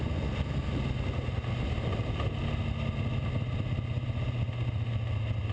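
A 360 sprint car's V8 engine running at a steady, unbroken pitch, heard from a camera mounted on the moving car.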